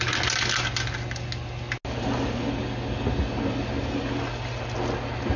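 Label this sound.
induction cooktop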